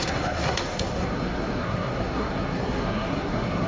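A sheet of paper being handled, crinkling a few times in the first second, over a steady low outdoor background rumble.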